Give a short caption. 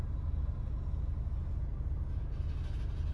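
Double-decker bus engine running with a steady low rumble, heard from the upper deck while the bus waits and creeps forward at traffic lights.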